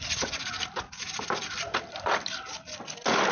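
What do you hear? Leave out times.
Tapered roller bearing being scrubbed with a brush in a tray of washing liquid: irregular splashing, sloshing and scratchy brushing, with a few louder splashes.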